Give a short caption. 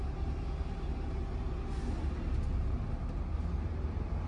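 Volvo B7RLE bus's diesel engine and ZF gearbox heard from on board. It runs steadily.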